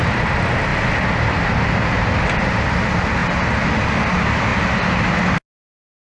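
Surf breaking on a sandy beach: a loud, steady rushing noise that cuts off suddenly about five seconds in.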